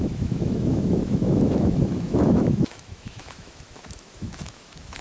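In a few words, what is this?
footsteps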